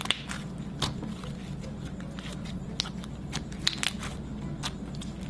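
Thick, putty-like slime, stiffened by mixed-in gold powder, being squeezed and kneaded by hand, giving irregular small clicks and crackles.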